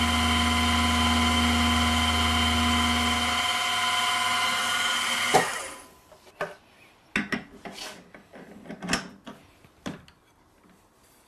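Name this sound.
milling machine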